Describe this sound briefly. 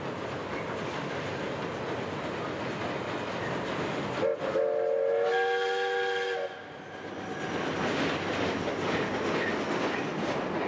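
Steam train dressed as Thomas the Tank Engine crossing a steel girder bridge.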